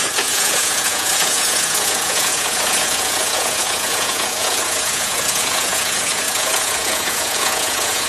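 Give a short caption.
A 7.5 HP scissor-cut plastic granulator grinding white plastic scrap.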